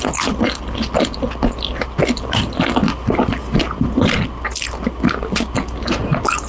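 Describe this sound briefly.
Close-miked chewing and biting of a raw-fish rice bowl (salmon and tuna sashimi over rice, with pickled ginger): wet mouth clicks, smacks and occasional crunches, irregular and without pause.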